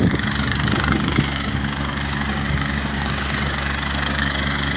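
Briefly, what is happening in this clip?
Landed helicopter running steadily, its engine and rotor making a constant, even drone.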